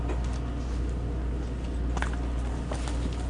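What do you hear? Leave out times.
A steady low motor hum, like an engine running, with scattered crinkles and clicks of a plastic cat-food bag as cats dig into it and eat.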